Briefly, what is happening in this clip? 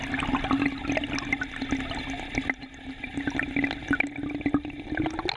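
Electric trolling motor on a kayak, heard underwater: a steady propeller hum that edges slightly higher in pitch, over a dense crackle of bubbles and rushing water.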